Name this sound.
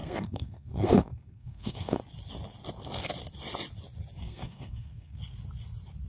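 crunching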